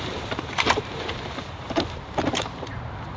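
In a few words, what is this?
rooftop tent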